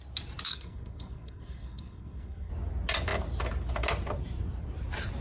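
Metal hand tools clinking as a ratchet and sockets are handled on a scooter's front axle bolt and nut. There are a handful of short, sharp clinks, the loudest about half a second in, over a low steady rumble.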